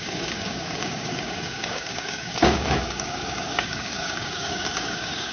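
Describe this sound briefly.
Liver strips frying with sliced onion and peppers in a nonstick pan over a high gas flame, sizzling steadily.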